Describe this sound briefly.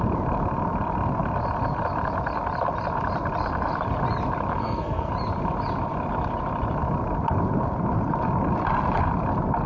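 Mountain bike rolling along a wet concrete street: a steady rush of wind on the action camera's microphone mixed with tyre hiss on the wet surface, under a faint steady whine. A few sharp knocks from the bike.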